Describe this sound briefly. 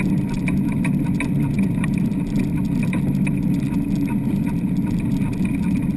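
Dry-land dog rig rolling over hard beach sand as a four-husky team pulls it, a steady low rumble with a fast, constant rattle.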